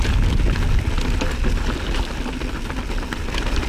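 Mountain bike descending a steep dirt trail: knobby tyres rolling over dirt and rocks, with many scattered clicks and rattles of gravel and the bike, over a steady low rumble of wind on the microphone.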